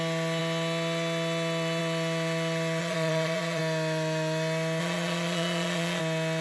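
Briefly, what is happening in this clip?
Husqvarna 395XP two-stroke chainsaw running at full throttle in a Granberg Alaskan mill, its chain ripping lengthwise through a log. The engine pitch holds steady.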